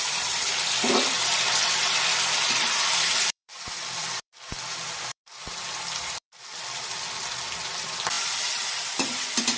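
Hot oil sizzling loudly in a metal kadai as sliced onions are tipped in, broken by several brief silences. Frying then goes on more quietly, while a metal spatula stirring the spice paste clicks and scrapes against the pan a few times near the end.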